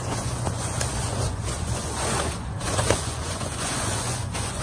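A clear plastic bag and a blue nylon laundry bag rustling and crinkling as they are handled and pulled open, over a low steady background rumble.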